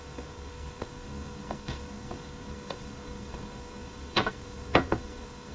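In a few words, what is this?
clock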